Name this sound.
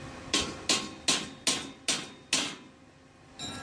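hammer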